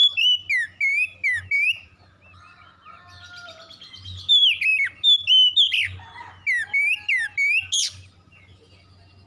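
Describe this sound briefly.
Oriental magpie-robin (kacer) singing.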